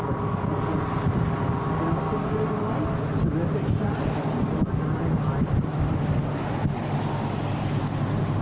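Steady engine, road and wind noise heard from aboard a moving open-sided tour trolley, with voices underneath.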